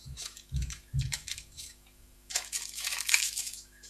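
Hobby knife trimming clear cellophane tape around a balsa tail fin, with a few soft knocks on the cutting mat in the first second or so. The trimmed-off tape then crinkles loudly as it is pulled away, from about two and a half seconds in until near the end.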